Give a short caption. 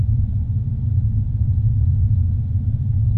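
Steady low rumble of a vehicle driving on a paved road, heard from inside the cabin.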